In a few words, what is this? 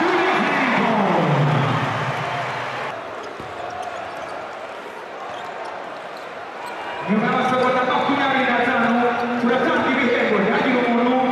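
basketball game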